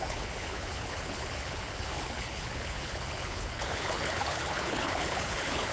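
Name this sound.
floodwater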